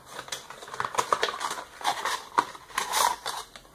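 A small cardboard product box being opened by hand: a run of irregular clicks, taps and rustles of cardboard and packaging, busiest around three seconds in.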